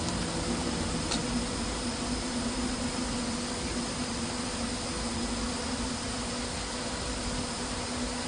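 Steady background hiss with a low, even hum, broken by two short sharp clicks, one about one and a half seconds in and one near the end.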